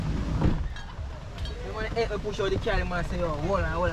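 A voice calls out in drawn-out, wavering tones over a steady low rumble, starting about halfway through.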